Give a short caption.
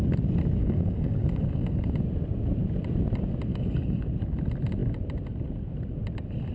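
Wind buffeting a hang glider's keel-mounted camera in flight.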